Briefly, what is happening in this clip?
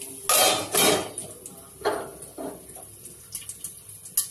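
Mustard seeds, cumin and dried red chillies frying in hot oil in a small steel pan, with a steady sizzle and many small crackling pops.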